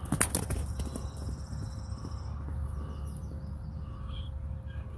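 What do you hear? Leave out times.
Outdoor farmyard ambience: a steady low rumble of wind on the microphone.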